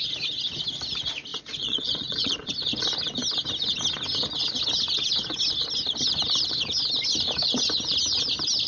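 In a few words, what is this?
chicks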